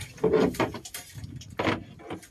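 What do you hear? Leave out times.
Sharp knocks and scrapes of a styrofoam fish cooler being handled.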